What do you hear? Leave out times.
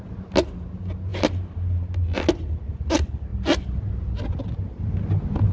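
A large latex balloon being blown up by mouth.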